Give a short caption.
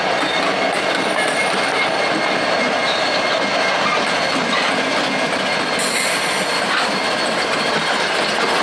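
Freight train passing close by at a grade crossing: the diesel locomotives, led by Norfolk Southern's Virginian-heritage unit, rumble past and the cars roll by, with wheels clacking over the rail joints, a steady high wheel squeal and a few sharp clanks.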